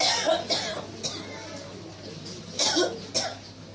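A person coughing hard in two bouts: a cluster of coughs in the first second, and another about three seconds in.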